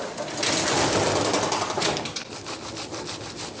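Hands rubbing shampoo lather into a small dog's dense, wet coat: a quick run of wet, squishing scrubbing strokes.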